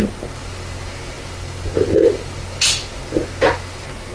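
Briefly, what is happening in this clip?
Hands breaking a cauliflower into florets and dropping them into a perforated stainless-steel colander.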